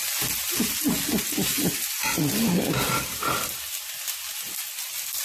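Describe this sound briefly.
Cooked white rice frying in oil in a skillet: a steady sizzle, with a wooden spatula stirring and scraping through the rice and knocking against the pan.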